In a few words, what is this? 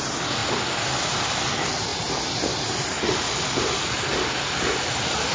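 hiss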